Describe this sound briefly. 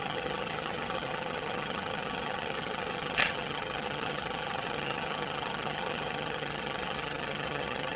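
A vehicle engine idling steadily.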